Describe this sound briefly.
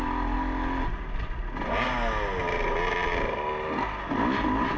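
Dirt bike engine revving up and down at low speed over rough trail, with the chassis and suspension clattering.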